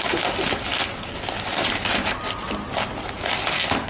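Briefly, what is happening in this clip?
Packing paper crinkling and tearing as an Italian greyhound chews and tugs at a paper-wrapped treat: irregular crackles and rustles.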